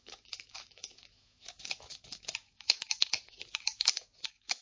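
Small brown glass dropper bottle being opened by hand: a rapid, irregular run of sharp crackles and clicks from the cap and its wrapping, growing denser and louder about halfway through.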